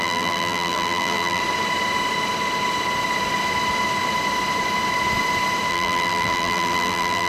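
UH-60 Black Hawk helicopter in flight, heard from inside the cabin with the side door open: a steady rushing noise with a constant high-pitched whine.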